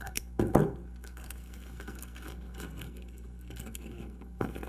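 Small metallic clicks from split-ring pliers closing a steel split ring, then one sharper knock just under half a second in, with light handling noises and a steady low hum behind.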